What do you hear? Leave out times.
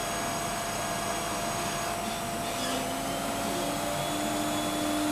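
Deckel Maho DMC 60 U machining centre running under flood coolant.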